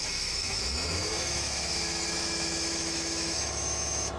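School bus engine idling with a low, buzzing rumble, under a steady high hiss of escaping air from the air brake system. A tone rises about a second in, holds for a couple of seconds and stops.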